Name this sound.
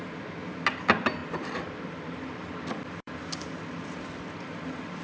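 hand sanding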